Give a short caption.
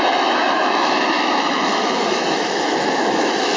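Airbus A380 jet airliner passing low overhead on landing approach, a loud, steady engine roar.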